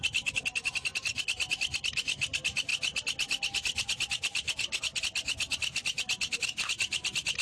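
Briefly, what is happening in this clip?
Walang kecek katydid (bush cricket) stridulating: a steady, fast, even run of high-pitched clicking calls.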